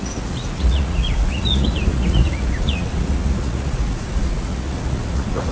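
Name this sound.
rain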